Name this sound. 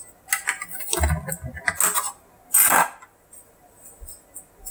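USB cable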